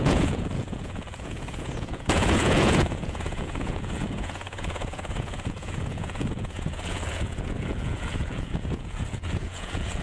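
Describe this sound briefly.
Robinson R22 helicopter flying low past, its rotor and engine running steadily.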